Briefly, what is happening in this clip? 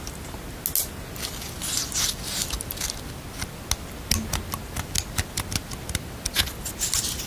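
Dry pinecones being handled and scratched: scattered crisp clicks and crackles from the woody scales.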